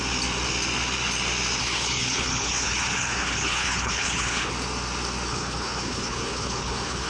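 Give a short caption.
Diesel engine of a crawler excavator-based piling rig running steadily, with a few isolated knocks.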